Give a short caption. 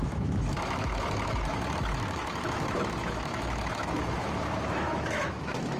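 Engine of a REO 6x6 cargo truck running steadily and loudly.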